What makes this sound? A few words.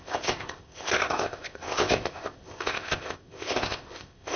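iceberg slime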